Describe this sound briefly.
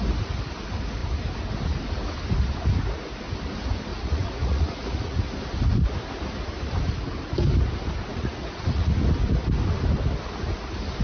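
Heavy logs being shifted by hand.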